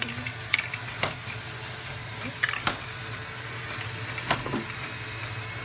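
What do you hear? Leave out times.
LEGO Great Ball Contraption running: a steady hum from its LEGO M motors and gear trains.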